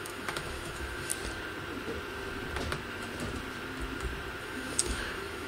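A handful of faint, scattered computer keyboard keystrokes over near-silent room tone, as single characters are typed into code.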